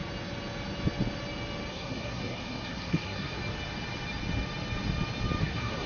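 Siemens Taurus electric locomotive (EU44 Husarz) pulling away with a long passenger train: its traction converters whine in several steady tones that slowly rise in pitch as it gathers speed, over a low rumble that grows toward the end. A few short sharp knocks come about half a second in and again about two and a half seconds in.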